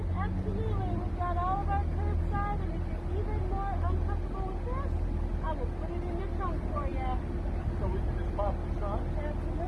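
Car engine idling with a steady low rumble, under indistinct conversation at a car window.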